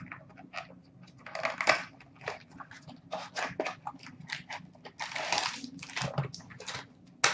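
Hockey card box being opened by hand: cardboard and wrapper packaging rustling and crinkling as the packs are pulled out, a string of short crackles that grows denser just past halfway.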